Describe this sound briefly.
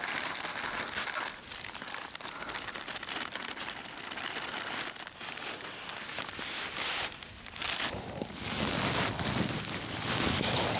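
Clear plastic food bag crinkling and crackling as a dried vegetable rice meal is shaken out of it into a small cooking pot.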